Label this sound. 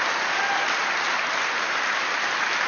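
audience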